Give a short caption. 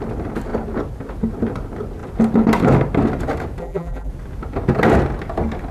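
Knocks and clatter of hard objects being handled.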